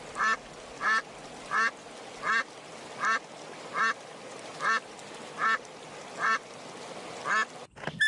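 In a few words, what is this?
duck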